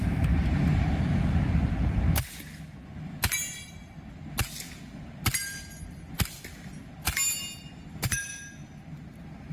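A steady low rumble that cuts off about two seconds in, then a suppressed Colt 1911 .45 ACP pistol with a Silencerco Octane 45 suppressor fired about seven times, roughly a second apart. Several shots are followed by a short metallic ring of a steel target plate being hit.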